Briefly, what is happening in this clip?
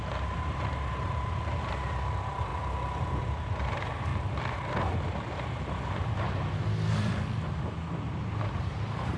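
Wind rumbling on the microphone of a motorbike-mounted camera while riding, over the scooter's engine and road noise.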